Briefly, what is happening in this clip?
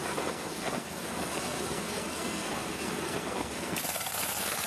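UH-60 Black Hawk helicopter hovering low overhead, its rotor and twin General Electric T700 turboshaft engines making a loud, steady noise. The sound changes abruptly a few times.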